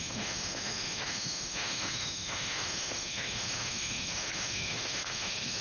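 Steady high-pitched insect chorus in tropical forest, with the faint footsteps of people walking on a wet, muddy trail.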